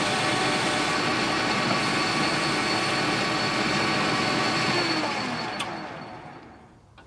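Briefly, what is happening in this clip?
Metal lathe running steadily with a brass workpiece spinning in the chuck.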